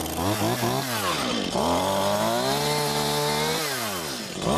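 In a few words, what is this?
chainsaw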